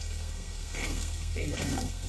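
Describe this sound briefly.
Pumpkin-flower fritters sizzling as they shallow-fry in oil in a black frying pan. A metal spatula scrapes and clinks against the pan as they are turned and lifted out.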